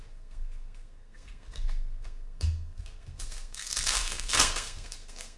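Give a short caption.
Foil trading-card pack wrappers crinkling and tearing as packs are handled and opened by hand, in two spells of rustling.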